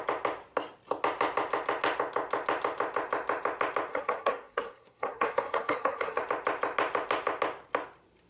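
Kitchen knife chopping rapidly on a cutting board, about seven quick strokes a second, in four runs with short pauses about one, five and eight seconds in.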